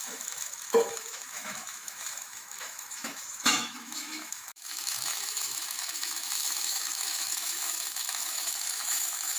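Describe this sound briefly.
Tamarind liquid sizzling steadily in a hot stainless steel pan, with a few sharp knocks of the steel slotted ladle against the pan.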